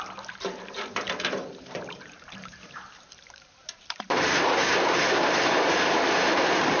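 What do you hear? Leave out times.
Water dripping and trickling as a fishing net tangled with lake weed is hauled out of the lake.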